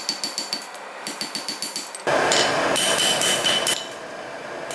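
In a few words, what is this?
hammer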